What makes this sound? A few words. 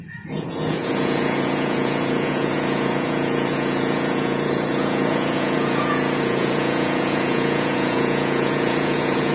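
motor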